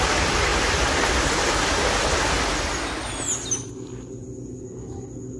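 Steady rush of running water that cuts off abruptly about three and a half seconds in, just after two quick falling chirps. After it comes a faint, steady, high-pitched insect drone.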